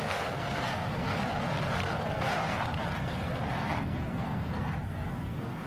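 Jet engine noise of Boeing's X-32 demonstrator in flight: a steady loud rush that turns duller about four seconds in.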